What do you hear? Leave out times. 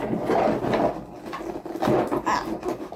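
A cardboard toy box being pried open by hand: irregular rustling and crackling of cardboard and packaging.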